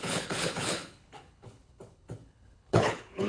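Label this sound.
cordless drill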